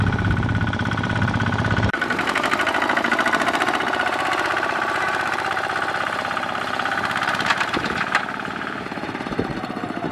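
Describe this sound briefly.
Kubota ZT155 power tiller's single-cylinder diesel engine running under load as it pulls a loaded trailer through sticky mud, its note shifting several times.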